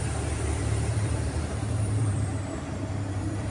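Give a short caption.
Wright Eclipse SchoolRun school bus heard from the rear of its cabin while under way.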